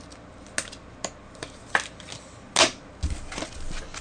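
Trading cards being handled: five sharp clicks and taps as the cards are picked up and sorted, the loudest nearly three seconds in, followed near the end by a low rubbing sound of cards and fingers.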